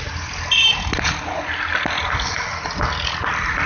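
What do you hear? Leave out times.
Low, unsteady rumble of wind on a phone microphone, with irregular clicks and knocks from the phone being handled as it moves.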